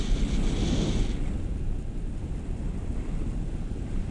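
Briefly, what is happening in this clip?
Wind rushing over an action camera's microphone in flight under a tandem paraglider.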